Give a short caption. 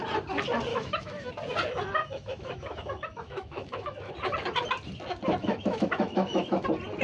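A flock of chickens clucking in quick, busy runs while they feed, heads down pecking at worms in the soil.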